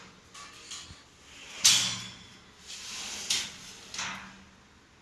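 Stainless steel pull-out kitchen baskets sliding on their Godrej drawer runners: a sharp metal clack about one and a half seconds in, then lighter rattles and clicks of the wire frames.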